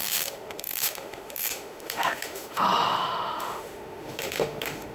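Clockwork wind-up chick toy being wound, its key turning with several short ratcheting clicks, then a brief whirring buzz about three seconds in and a couple more clicks near the end.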